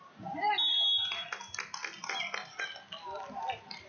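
Hands clapping quickly and steadily, about five claps a second, over voices in a gym, with a brief high whistle-like tone about a second in.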